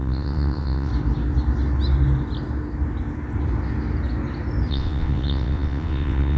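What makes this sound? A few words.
bird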